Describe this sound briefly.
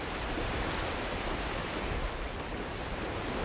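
Sea surf.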